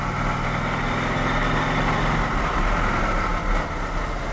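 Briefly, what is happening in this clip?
Indian Chieftain Dark Horse's 1,811 cc V-twin engine pulling under acceleration, with wind rushing past the microphone.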